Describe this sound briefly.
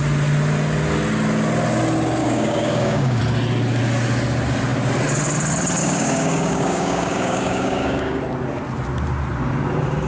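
Classic cars driving past one after another.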